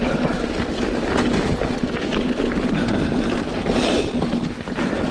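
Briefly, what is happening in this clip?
Mountain bike being ridden along a dirt singletrack trail: tyres rolling over dirt and roots, with the bike rattling and knocking continuously over the rough ground.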